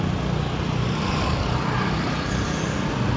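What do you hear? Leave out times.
Steady rushing wind and road noise from riding a bicycle, with small motorcycle engines passing.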